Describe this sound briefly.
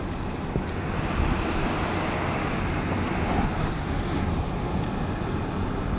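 Steady low rumble of a car being driven along a winding road, heard from inside the cabin: tyre and engine noise.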